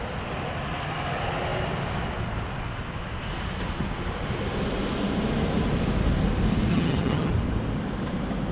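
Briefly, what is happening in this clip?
Wind rushing over the microphone of a camera riding on a moving bicycle, mixed with tyre noise on pavement.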